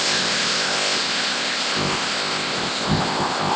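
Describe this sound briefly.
Pressure washer spraying, a steady hiss of the water jet over the pump's motor hum.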